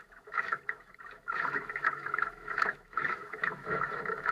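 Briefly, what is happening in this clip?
Water gurgling and lapping against the hull of a Laser sailing dinghy moving in light air, with many small splashes and clicks.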